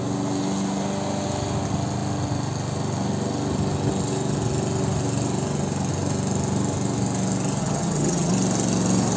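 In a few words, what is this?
lawn mower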